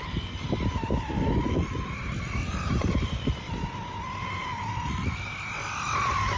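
Radio-controlled off-road truck driving through snow: a steady motor and drivetrain whine that wavers slightly in pitch as the throttle changes, over many low bumps and knocks.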